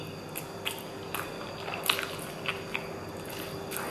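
Close-up chewing of a bite of pork chop, with short sharp mouth clicks now and then, one louder about two seconds in. A faint steady hum runs underneath.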